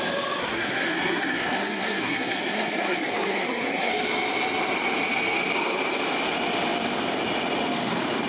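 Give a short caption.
Taipei Metro C321 electric train pulling out of an underground station.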